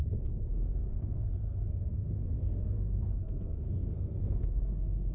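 Cab interior of a Volvo lorry on the move: a steady low diesel engine and road rumble.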